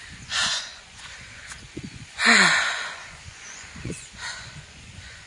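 A woman's breathy sighs and exhales, with a short falling, voiced "ahh" about two seconds in and another about three and a half seconds in.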